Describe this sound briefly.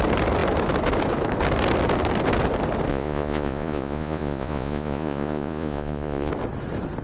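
Steady rush of wind buffeting the microphone, over the running noise of a vehicle driving across sand dunes.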